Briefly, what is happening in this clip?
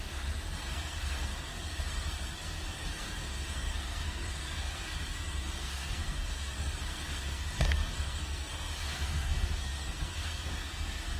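Low, steady rumble of a boat's engine running.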